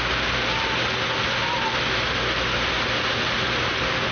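Steady rain from a thunderstorm line, heard through a window.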